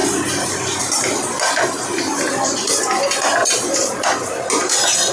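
Metal slotted spatula stirring thick carrot halwa in a nonstick kadhai, scraping and knocking irregularly against the pan.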